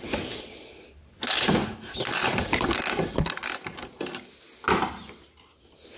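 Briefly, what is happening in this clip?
A 21 mm metal spark plug wrench turning a lawnmower's spark plug loose: several short bursts of metal scraping and clicking.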